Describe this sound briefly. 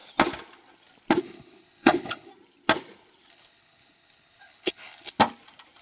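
Sharp blows striking wood.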